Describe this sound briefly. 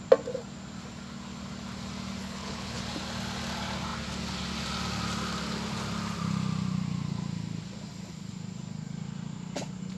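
A motor vehicle passes on a nearby road.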